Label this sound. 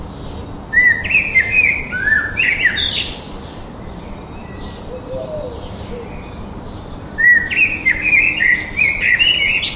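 bird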